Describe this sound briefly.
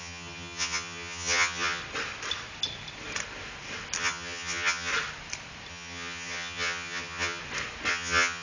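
A dachshund tearing and chewing at a coconut's fibrous husk with its teeth: irregular crackling and scratchy clicks, often in quick clusters.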